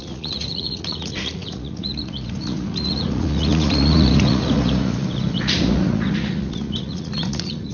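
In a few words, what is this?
chick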